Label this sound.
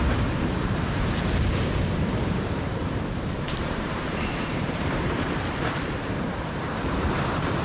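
sea waves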